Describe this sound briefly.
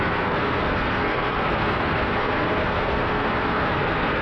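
Steady, loud hiss with a few faint steady tones under it, holding one level throughout.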